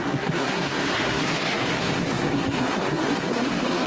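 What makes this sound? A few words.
wind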